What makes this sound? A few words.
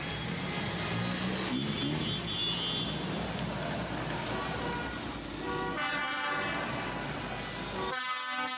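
vehicle horn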